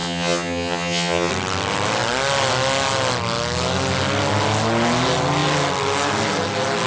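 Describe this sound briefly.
Several demolition derby cars' engines revving up and down at once, with scattered bangs of cars knocking into each other.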